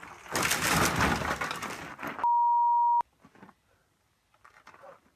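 A loud stretch of rushing noise, then a steady, even censor bleep of under a second about two and a half seconds in; after it only faint clicks and scuffs.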